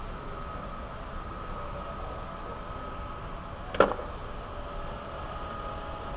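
Steady background hum of workshop machinery with a faint, constant high whine, broken once about halfway through by a single sharp clink.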